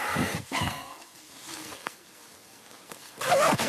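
Rustling of clothing and of things being handled, loudest in the first second. A short voice sound comes near the end.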